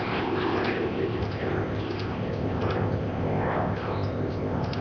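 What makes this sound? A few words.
birds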